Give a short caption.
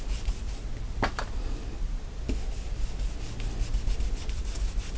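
Ink blending brush rubbing ink onto smooth card stock in quick repeated strokes, a soft steady brushing.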